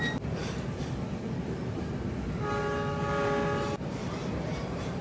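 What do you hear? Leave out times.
Passenger train running on the rails, heard from inside the coach: a steady loud rumble of wheels and track.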